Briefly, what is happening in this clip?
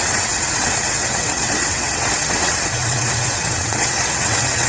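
KOBE MIG-272 PRO MIG welding arc crackling steadily without a break as a continuous drag bead is run along box-section steel.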